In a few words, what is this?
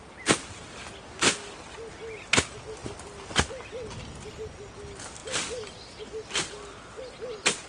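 knocking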